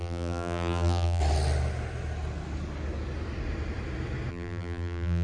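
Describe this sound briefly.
Steady low rumble of a car's engine and snow tyres heard from inside the cabin while driving on a snow-covered road.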